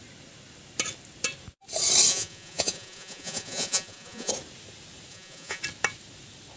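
A metal spatula clinks and scrapes against a metal plate as it turns soft cooked greens and fish. There are a series of short knocks and one louder scrape about two seconds in.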